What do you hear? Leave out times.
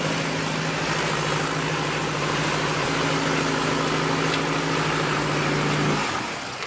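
Helicopter engine running at idle with the rotors turning, a steady pulsing drone.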